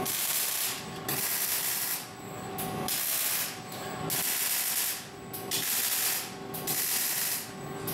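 Robotic welding torch building up metal a weld at a time: bursts of crackling, hissing arc about a second long, separated by short pauses, repeating about every one and a half seconds.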